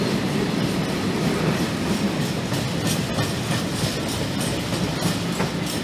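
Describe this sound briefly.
Freight train of covered hopper wagons rolling past at close range: a steady rumble of steel wheels on the rails, with a run of sharp clicks in the first part.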